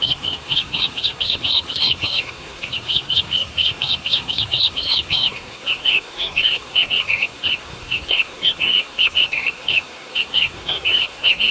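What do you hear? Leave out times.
Small birds chirping.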